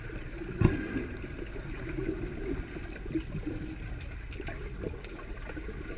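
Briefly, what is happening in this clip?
Muffled underwater water noise heard through a submerged camera's waterproof housing: a steady low rumble and sloshing.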